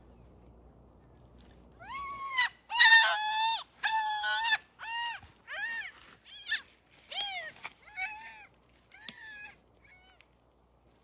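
A young goat bleating in distress, about ten high, wavering cries in quick succession, starting about two seconds in, loudest at first and growing fainter toward the end.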